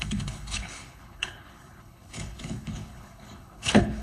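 A wood chisel's edge, used as a knife against a try square, scoring a line across softwood in short scratchy strokes, with a sharper click near the end. The scored line gives the saw a guide for a trenching cut.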